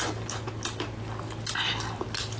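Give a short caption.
Close-up eating sounds of a person biting and chewing octopus in sauce.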